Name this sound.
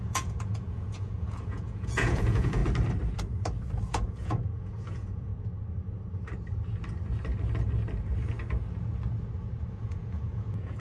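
hum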